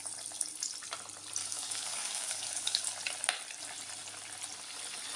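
Breadcrumb-coated corn cutlets frying in hot oil: a steady sizzle with scattered sharp crackles.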